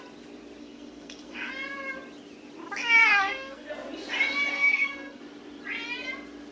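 Bengal cat meowing five times, short calls that rise and fall in pitch, the middle one the longest at about a second.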